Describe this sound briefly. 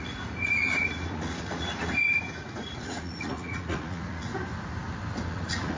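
Demolition excavator's diesel engine running steadily.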